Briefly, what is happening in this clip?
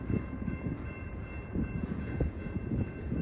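Loaded flatcars of a freight train rolling slowly past in reverse: a steady low rumble of wheels on rail, broken by a handful of irregular knocks, with a faint steady high whine over it.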